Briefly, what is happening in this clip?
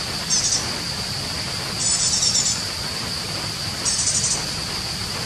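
Forest insects: a steady high-pitched drone.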